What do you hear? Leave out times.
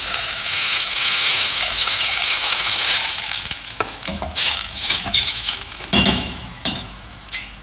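Chicken pieces sizzling and frying in a stainless steel pot, stirred with a metal utensil that clicks and scrapes against the pot. A steadier loud hiss follows.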